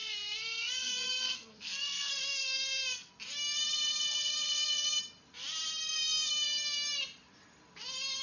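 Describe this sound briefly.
Asian small-clawed otter calling over and over.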